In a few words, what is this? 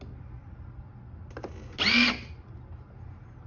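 electric motor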